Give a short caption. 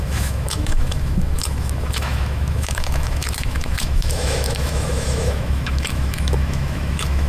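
Crunchy biting and chewing of food: sharp irregular clicks and crackles.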